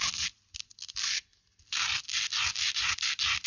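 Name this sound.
velcro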